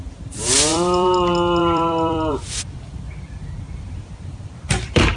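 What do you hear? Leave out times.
A 45 lb Indian recurve bow shot.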